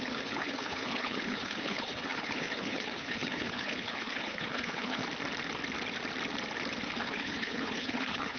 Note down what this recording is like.
Der Klang eines kleinen Bachs, der parallel zu dem früheren Schienenweg liegt, der nun zu einem asphaltierten Fahrradweg umgenutzt wurde. Das Wasser des Bachs stammt aus dem Ablauf des nahe liegenden ehemaligen Eisenbahntunnels. The sound of a small stream flowing parallel to the former railway tracks, that are now asphalted and used as a bicycle trail. The water of the stream exits from an former railway tunnel nearby.